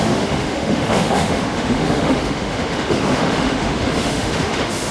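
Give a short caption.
Hankyu electric train running past a platform, its wheels clattering on the rails.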